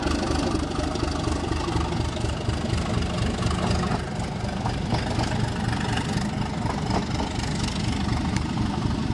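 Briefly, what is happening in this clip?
ČSD class T478.1 'Bardotka' diesel locomotive passing close by with its V12 diesel engine running.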